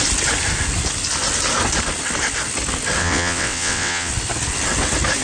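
Mountain bike rolling fast down a dirt singletrack: a steady low rumble from the tyres on the trail with frequent clicks and rattles from the bike. The rear tyre is flat, held up by a tyre insert.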